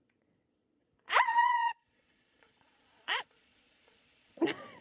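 Butter squeezed from a tube into a hot frying pan, sizzling faintly from about two seconds in. A woman's voice is louder than the sizzle: a rising, held vocal sound a little over a second in, then short calls at about three and a half and five seconds.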